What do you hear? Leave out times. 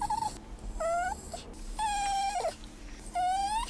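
Italian greyhound whining and crying inside a moving car.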